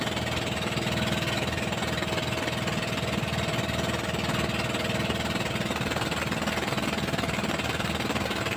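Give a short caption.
The engine of a motorized outrigger fishing boat (bangka) running steadily under way.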